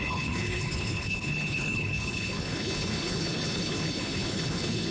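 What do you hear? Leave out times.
Freight train cars rolling past close by with a steady rumble and thin, high wheel squeal from the tight curve.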